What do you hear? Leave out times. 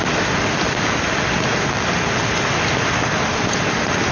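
Steady rain falling, with many scattered drops ticking irregularly and a steady high-pitched hiss on top.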